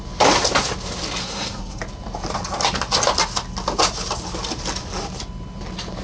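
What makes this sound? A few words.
plastic wrapper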